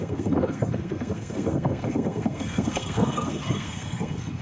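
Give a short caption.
Vehicle and road noise while moving along a city street, with a low steady rumble throughout.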